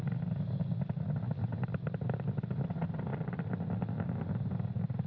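Falcon 9 first stage's nine Merlin 1D engines heard during ascent: a steady, deep rumble with rapid sharp crackling.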